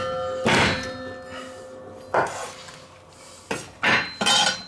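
A chef's knife cutting through a head of white cabbage, each stroke ending in a sharp knock on the wooden cutting board, about six in all. A faint metallic ring hangs on briefly after the knock about a second in.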